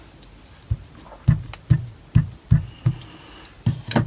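A Memento ink pad dabbed repeatedly onto a rubber stamp mounted on a clear acrylic block to ink it up. It makes about seven soft, irregularly spaced taps.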